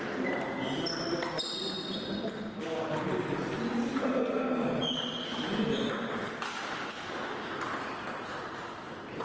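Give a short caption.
Table tennis ball clicking on the table and off the paddles during rallies: many short, sharp pings, with pauses between points. Voices talk in the background throughout, in a large hall.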